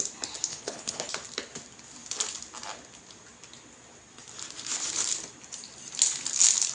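Crinkly silver wrapping around a plant pot crackling as hands handle and turn the pot, in many short crackles, with a quieter stretch near the middle.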